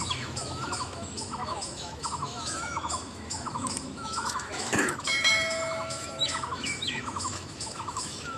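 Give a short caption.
Birds chirping, the same short call repeating over and over.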